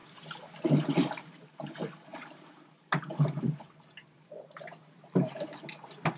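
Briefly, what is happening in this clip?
Water splashing and sloshing in irregular bursts beside a boat's hull, from a hooked amberjack at the surface by the boat.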